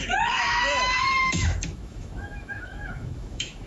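A woman's long, high-pitched scream held for about a second and a half, followed by a sharp knock and fainter, shorter cries, then another brief knock near the end.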